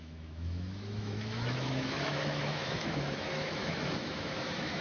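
Toyota 4x4's engine revving hard under load as it climbs a steep muddy slope, rising in pitch over the first two seconds and then held high. It has a loud rushing noise of tyres churning in mud. A rear wheel is not pulling, which onlookers put down to mud on the rim making it slip rather than to the rear locker.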